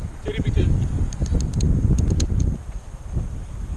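Wind rumbling and buffeting against the microphone of a moving outdoor camera, with faint voices underneath.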